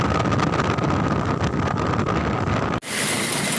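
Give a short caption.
Road noise of light diesel trucks: engine running and tyres on the road, heard from close behind a truck.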